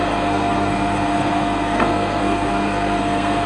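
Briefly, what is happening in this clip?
Steady machine hum with a couple of low steady tones.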